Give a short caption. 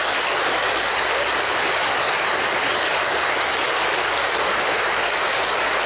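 River water flowing in a steady rush.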